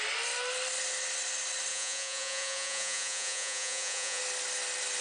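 Electric chop saw running steadily while it cuts through an eighth-inch-thick aluminum flat bar, a steady motor tone under a harsh high cutting hiss that comes in about half a second in as the blade bites.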